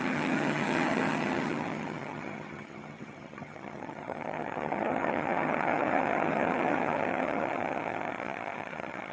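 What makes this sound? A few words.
water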